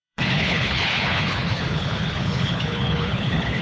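Wind buffeting a phone microphone outdoors: a steady low rumble with a hiss over it, cutting in suddenly out of silence a moment after the start.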